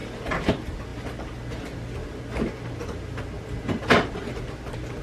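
A few short knocks and clunks of things being handled in a kitchen, one every second or two, the loudest a little past three and a half seconds in, over a low steady hum.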